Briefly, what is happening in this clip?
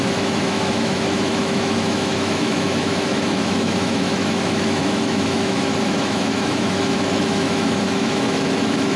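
Hydraulic power unit of a Woodtech CP48/50/1 cold press running with a steady hum as the press platen travels upward.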